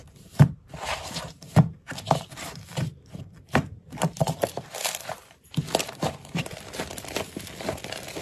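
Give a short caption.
Hands kneading and squeezing silver glitter slime, with a dense run of crackling clicks and pops from trapped air.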